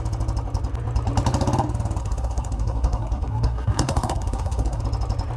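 Royal Enfield Bullet's single-cylinder engine running at a steady beat through an exhaust fitted with an aftermarket whistle insert meant to add a Kawasaki H2-style whistle. The note brightens briefly twice, about one and three and a half seconds in.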